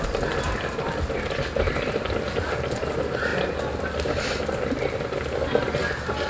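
Steady low sizzle and bubbling from naan dough cooking in a hot cast iron skillet and carrot halwa simmering in a saucepan beside it, with a wooden spoon stirring the pot near the end.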